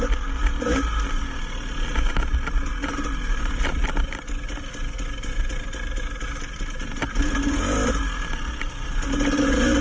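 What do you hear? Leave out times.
Enduro dirt bike engine running as the bike is ridden along a rough trail, its revs rising and falling with the throttle, with rattling and knocks from the bike over the rocky ground.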